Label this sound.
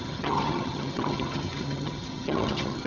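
tennis ball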